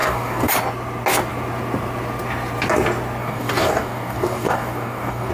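Pinball chime box coils and small metal brackets being handled and set down on a workbench: a handful of light, scattered clicks and knocks over a steady low hum.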